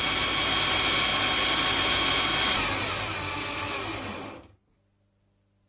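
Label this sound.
power tool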